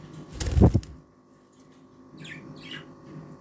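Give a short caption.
Budgerigars scuffling and fluttering inside a clay-pot nest box.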